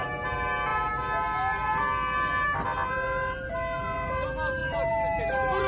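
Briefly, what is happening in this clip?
A siren wailing.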